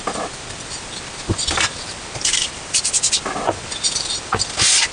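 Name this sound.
sanding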